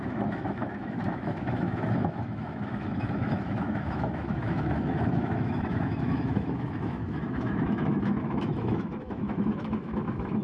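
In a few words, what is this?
steam roller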